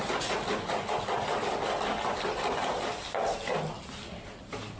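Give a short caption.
Rapid scraping strokes of wet cement mortar being scooped off the floor into a plastic pan.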